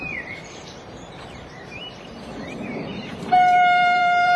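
An approaching train sounds its horn in one steady, single-toned blast of just over a second, near the end. Before the blast, the noise of the train's approach slowly rises.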